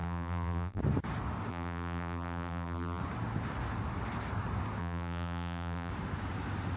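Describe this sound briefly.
Steady road traffic noise from passing cars.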